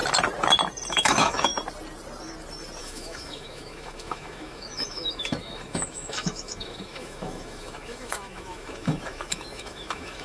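Small objects being handled on a stall table: a quick run of clinks and clatters in the first second and a half, then occasional small knocks, with one sharp click about eight seconds in.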